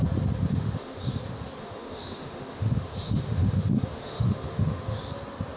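Honeybee swarm buzzing, over low rustling and bumping from handling among the branches that is loudest at the start and again around the middle.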